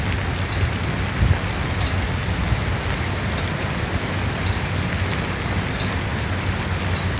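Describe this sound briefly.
Steady spring rain falling on tree foliage, a continuous patter with scattered single drops ticking on the leaves.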